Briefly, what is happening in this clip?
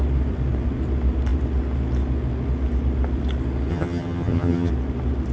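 A steady low hum fills the room, with faint scattered clicks and smacks from a man chewing food.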